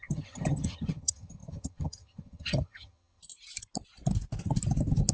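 Computer keyboard keys clicking in an irregular run of keystrokes as text is typed.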